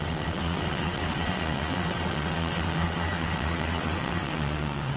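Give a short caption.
Heavy farm diesel machinery running steadily: a De Wulf RA3060 self-propelled carrot harvester at work, with a New Holland tractor and trailer running alongside.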